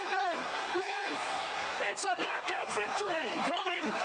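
Boxing arena crowd roaring and shouting at a knockdown, with loud, excited voices over it and a few sharp cracks about two seconds in.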